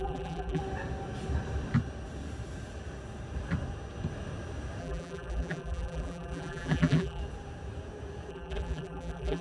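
Interior running noise of an R68 subway car in motion: a steady rumble of wheels on rail with a steady hum, and a few knocks of the wheels over rail joints, the loudest about six and a half seconds in.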